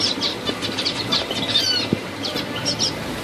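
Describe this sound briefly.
A flock of small aviary finches and canaries chirping, many short high calls overlapping.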